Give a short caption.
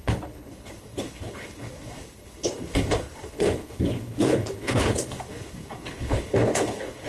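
Scattered knocks and clunks of an over-the-range microwave being hoisted under a cabinet and hooked onto its wall mounting plate.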